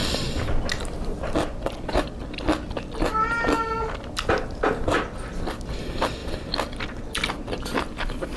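A person chewing and crunching food close to the microphone, a mouthful of crisp leafy vegetables and rice, in a string of short crisp crunches.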